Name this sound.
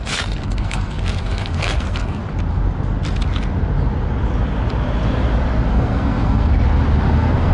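paper bag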